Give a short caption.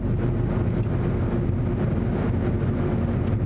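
Onboard blower dryers of a Ryko SoftGloss XS 2.0 in-bay automatic car wash blowing air over the car as the gantry passes, heard from inside the car. It is a loud, steady rush of air with a constant hum.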